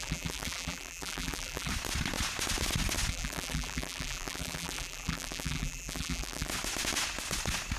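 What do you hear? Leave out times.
Cutting Edge 'Machine Gun' 200-shot Roman candle firing.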